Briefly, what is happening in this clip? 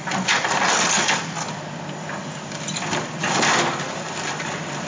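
Tracked hydraulic excavator demolishing a building: wood and masonry crack, splinter and crash down as the bucket tears at the roof and walls.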